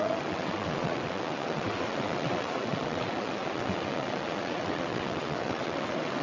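Steady surf noise from the sea, with wind on the microphone.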